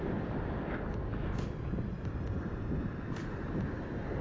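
Steady rush of surf foaming around the angler, mixed with wind rumbling on the microphone. A couple of faint clicks stand out about one and a half and three and a half seconds in.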